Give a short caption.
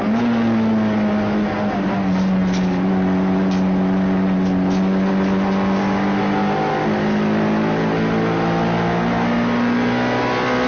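MG ZR 105 race car's 1.4-litre four-cylinder engine running hard at high revs.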